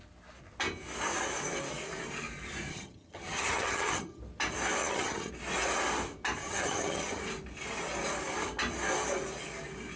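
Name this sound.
rifling attachment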